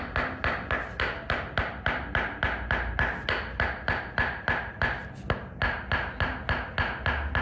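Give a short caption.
Tok Sen massage.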